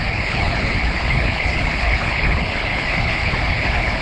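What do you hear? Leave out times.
Buckingham Fountain's water jets rushing and splashing down into the basin: a steady hiss of falling water.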